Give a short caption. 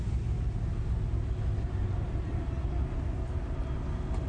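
Car and truck engines running in slow, backed-up traffic: a steady low rumble, with faint voices in the background.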